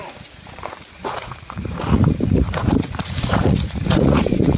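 Footsteps rustling and crunching through fallen leaves, irregular steps that start about a second in, with one louder step a little after the middle.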